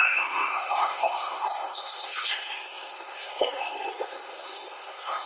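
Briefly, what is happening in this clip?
Several songbirds chirping and trilling together: overlapping high whistled notes and rapid pulsed trills.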